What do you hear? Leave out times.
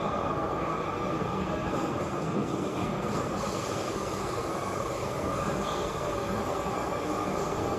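Cabin noise of an SMRT C751B metro train running along the line.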